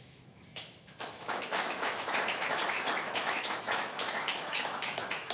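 Audience applauding, a few first claps about half a second in, then full clapping that stops just before the end.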